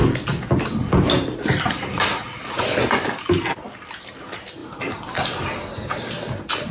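Several people eating rice and chicken curry with their hands: irregular wet chewing and smacking, with small clicks of fingers and food against plates.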